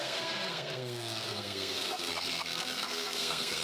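Ferrari 360 Challenge Stradale's V8 dropping back from a sharp rev, its pitch falling over the first couple of seconds before it settles into a steady idle.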